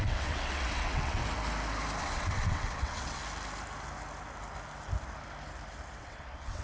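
A taxiing C-130J Hercules' Rolls-Royce AE 2100 turboprops running as a distant, steady rush that fades over the second half. Wind buffets the microphone in low thumps, the loudest a little over two seconds in.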